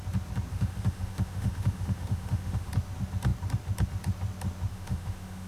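Computer mouse clicks and irregular low thumps of handling at the desk over a steady low electrical hum; the thumps and clicks stop about five seconds in.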